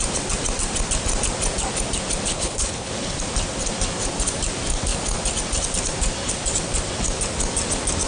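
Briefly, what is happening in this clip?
Grooming chunker shears snipping through a Wheaten Terrier's coat on top of the head.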